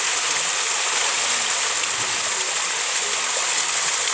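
A dense crowd of fish thrashing and splashing at the surface of a pond, making a steady rushing, churning splash of water.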